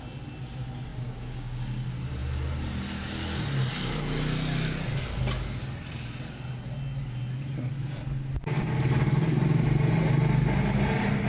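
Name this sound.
mechanical drone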